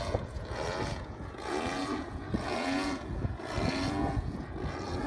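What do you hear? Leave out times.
Single-cylinder two-stroke gas engine (DA-60) of a large radio-controlled Extra 300 aerobatic plane flying overhead.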